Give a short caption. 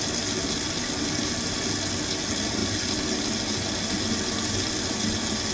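Water running steadily from a kitchen sink faucet into the basin, an even rushing hiss that does not change.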